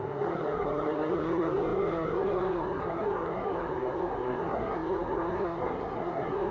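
Suzuki Raider 150 carburetted single-cylinder four-stroke motorcycle engine running steadily while riding. About half a second in it grows louder and its note rises a little over the next two seconds, then holds steady.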